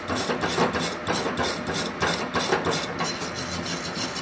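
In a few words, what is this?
wire brush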